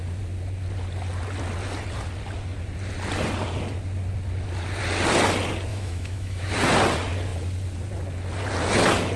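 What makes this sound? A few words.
sea waves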